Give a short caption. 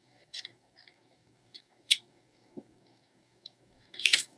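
Black cardstock being handled and shifted on a cutting mat.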